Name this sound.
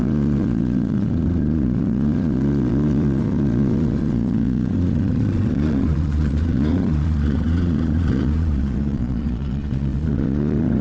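ATV engine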